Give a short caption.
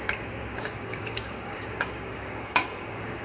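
A metal spoon and ladle clinking and scraping against a stainless steel pot as a watery curry is stirred: scattered single knocks.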